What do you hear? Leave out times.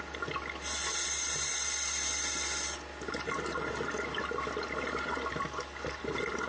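Scuba diver breathing through a regulator underwater.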